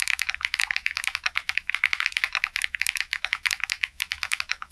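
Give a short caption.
Fast continuous typing on an SPM AL66A full-aluminium 66-key mechanical keyboard with high-content PBT keycaps: a dense run of key clacks.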